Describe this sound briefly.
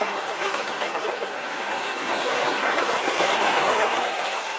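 Horn of a Canadian Pacific GP20C-ECO diesel locomotive leading a local freight: two loud blasts.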